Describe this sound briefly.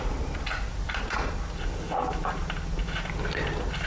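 Scattered light clicks and taps of fairing bolts and plastic motorcycle fairing panels being handled and fitted, over a faint steady low hum.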